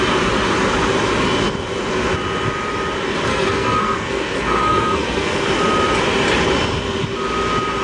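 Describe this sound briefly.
Airbus A330 freighter's jet engines running at taxi power: a steady whine over a continuous rushing noise.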